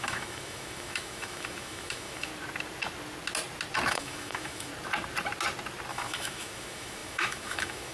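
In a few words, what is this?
model car handling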